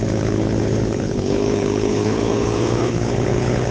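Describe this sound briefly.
Pit bike engine under way on a gravel track.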